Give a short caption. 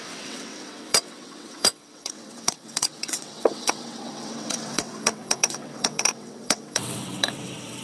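Hand hammer striking a steel knife blade on a steel anvil post, hand-forging the blade. Sharp metallic strikes in irregular runs, with short pauses between them.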